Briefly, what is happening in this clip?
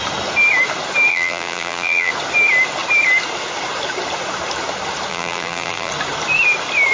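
Steady sound of running water, like a stream, with a bird chirping in three runs of short, quick, falling notes during the first two-thirds.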